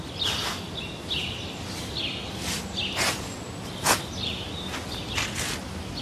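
Footsteps crunching through dry fallen leaves, an uneven step every half second to a second, with small birds chirping.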